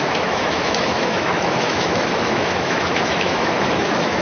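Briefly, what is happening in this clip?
Steady rain: an even hiss with a scattered patter of drops.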